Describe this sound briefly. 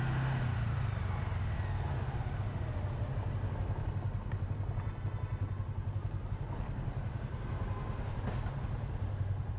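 Motorbike riding through traffic: a steady low engine rumble with road noise, and a higher whine that rises and falls a few times as the speed changes.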